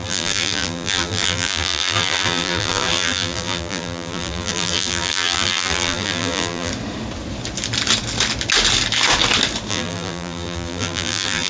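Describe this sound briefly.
2019/20 Panini NBA Hoops card packs being torn open, their wrappers crinkling, and the cards handled.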